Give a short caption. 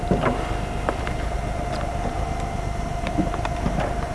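A steady mechanical hum with one unchanging high tone, with wind on the microphone and scattered light clicks.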